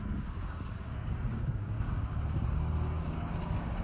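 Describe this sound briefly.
A 2008 Volvo A25E articulated dump truck's diesel engine running as the truck drives, its pitch rising and falling.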